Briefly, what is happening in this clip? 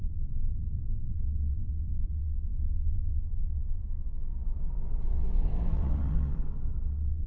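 Inside the cabin of a Toyota Supra MK5 driving slowly: a steady low engine and road rumble.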